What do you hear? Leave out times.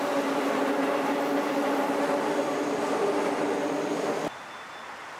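Subway train passing overhead.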